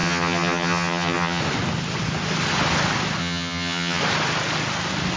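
Small waves washing onto a sandy beach: a steady rushing surf that swells and eases every couple of seconds.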